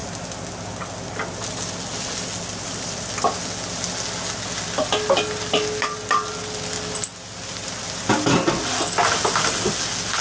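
Chopped yellow squash dropped into a hot nonstick wok of frying onions, with a steady sizzle, then a wooden spoon stirring and scraping the pieces, with a quick run of knocks against the pan over the last few seconds.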